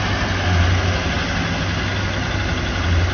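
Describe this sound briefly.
Komatsu crawler bulldozer's diesel engine running steadily with a heavy, deep rumble.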